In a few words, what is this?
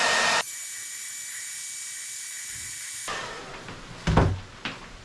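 blow dryer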